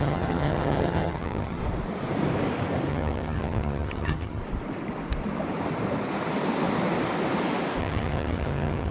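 Sea waves washing on the shore, swelling and easing, with wind buffeting the microphone. A short sharp click about halfway through.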